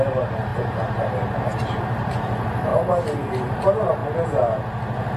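Indistinct chatter of a waiting audience over a steady low engine-like hum.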